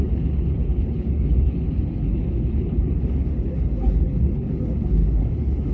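Steady low drone inside the cabin of an Airbus A319 airliner in flight.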